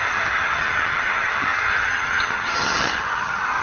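Steady hiss of oxygen flowing into a non-rebreather mask and its reservoir bag, with a breath through the mask about two and a half seconds in.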